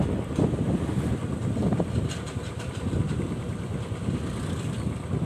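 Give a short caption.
Motorcycle running along the road, heard from on the bike: a steady, uneven engine and road rumble.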